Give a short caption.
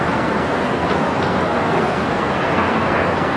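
Steady city street traffic noise, an even rumble and hiss of passing vehicles with no single event standing out.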